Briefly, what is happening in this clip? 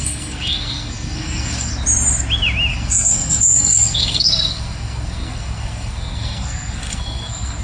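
Small birds chirping and twittering in short, high notes, some sliding down in pitch, scattered all through, over a steady low rumble.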